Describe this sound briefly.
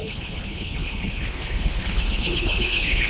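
Steady high-pitched insect chorus in forest.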